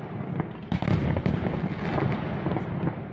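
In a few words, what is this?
fireworks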